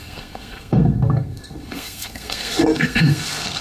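A heavy, thick-bottomed glass whisky bottle is set down on a barrel-top table with a single sharp knock about a second in. More glassware is handled near the end.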